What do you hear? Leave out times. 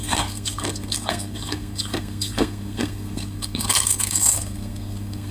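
Hard ice being bitten and chewed.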